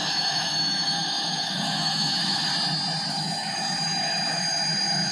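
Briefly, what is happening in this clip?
Army HAL Cheetah helicopter running on the ground with its rotor turning: a steady high turbine whine over a steady low rotor and engine rumble.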